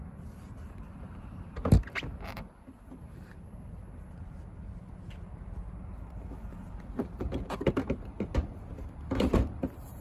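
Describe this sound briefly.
Plastic trim and headlight-housing parts being worked back into place by hand: scattered clicks and knocks.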